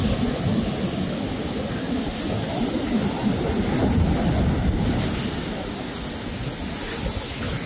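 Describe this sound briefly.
Ocean surf washing up the beach.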